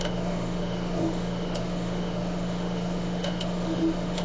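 Steady low electrical hum and hiss of a desktop recording setup, with a few faint, sparse clicks. The sound cuts to dead silence briefly near the end.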